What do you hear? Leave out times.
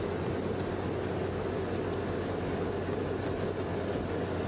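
Vögele Super 1900-2 tracked asphalt paver running steadily while spreading asphalt mix, a continuous machine drone from its diesel engine and spreading gear.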